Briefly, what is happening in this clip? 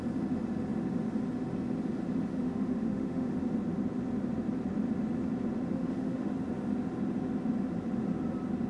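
Diesel engine running steadily, heard from inside an excavator cab.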